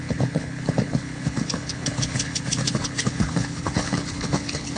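Hoofbeats of a Clydesdale mare cantering under saddle on a soft dirt and grass track, strikes falling in uneven clusters in the rolling canter rhythm, loudest about four seconds in as she passes close. A steady low hum runs underneath.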